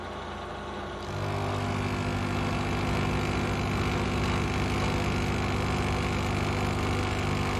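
Bridgeport milling machine spindle running at about 1400 RPM. About a second in, the freshly reground end mill bites into an aluminium block, and the sound grows louder and fuller as it cuts steadily.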